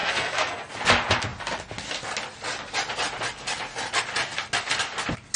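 Brown kraft wrapping paper rustling and crinkling as it is unrolled and handled, with a soft knock about a second in and another near the end.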